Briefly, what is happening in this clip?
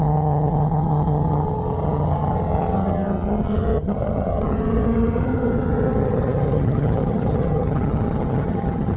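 Honda CBR1000RR-R Fireblade SP inline-four engine under way through an SC Project exhaust with the catalytic converter deleted. Its pitch rises and falls with the throttle and breaks off briefly a few times as gears are changed.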